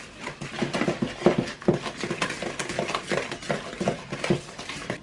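Wooden spoon stirring thick brownie batter in a mixing bowl, folding in the last of the flour: quick, irregular strokes and scrapes against the bowl, about three a second.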